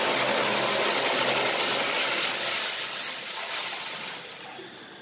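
Water poured in a steady stream into a hot steel kadhai, gushing into the pan, and tailing off over the last couple of seconds.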